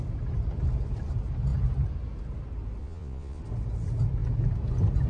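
Car engine and running gear heard from inside the cabin while fording a shallow river: a steady low rumble.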